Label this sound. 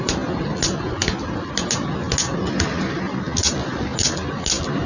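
plastic comb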